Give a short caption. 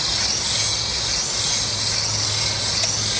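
Small electric RC helicopter's motor and rotors whirring steadily in flight, heard as an even hiss over a low hum.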